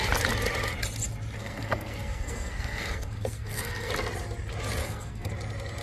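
RC rock crawlers' electric motors and geared drivetrains whining as they climb, the whine coming and going with the throttle. Scattered clicks and scrapes come from the tires and chassis on rock.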